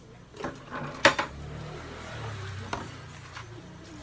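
Several sharp knocks and clatters of things being handled in a washing basin, the loudest about a second in, with a short rush of water-like noise between them.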